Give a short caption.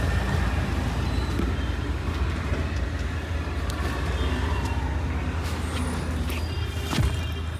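A motor vehicle's engine running steadily with a low rumble.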